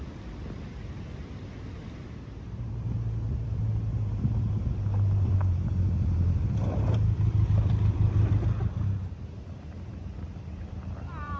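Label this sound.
river, motorcycle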